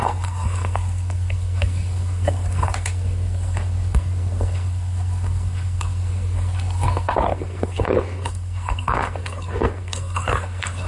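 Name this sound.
chewing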